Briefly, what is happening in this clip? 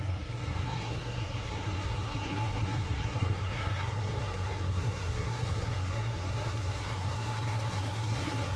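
Diesel locomotives of a CSX intermodal freight train approaching: a low engine rumble that grows steadily louder.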